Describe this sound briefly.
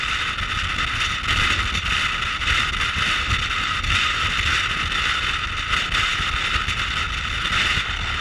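Wind rushing over the microphone of a camera mounted outside a pickup at highway speed, with road and tyre noise underneath.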